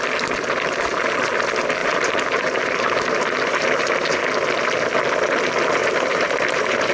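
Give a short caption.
Water with spaghetti at a rolling boil in a large stainless steel pot: a steady bubbling hiss dotted with many small pops.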